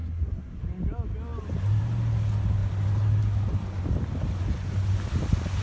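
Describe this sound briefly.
Pickup truck engine running at crawling speed in four-wheel drive, its revs stepping up and down as it works over a rough sandy wash.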